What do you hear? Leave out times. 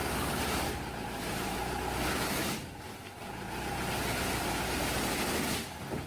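Dump truck tipping a load of fill sand and stones: stones first trickle and clatter off the raised bed.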